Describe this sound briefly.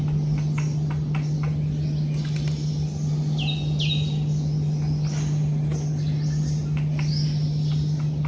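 Small birds chirping.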